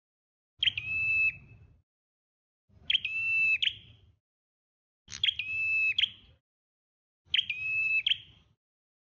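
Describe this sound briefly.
Ashy tailorbird calling over and over.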